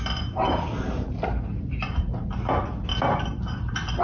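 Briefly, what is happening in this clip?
Metal muffin tin clinking and scraping on the floor as a dog noses into its cups and pulls out the socks covering them: irregular knocks and clanks of varying strength.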